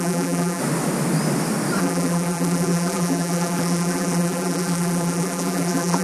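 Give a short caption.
Open-air ambience: a steady rush of wind on the microphone.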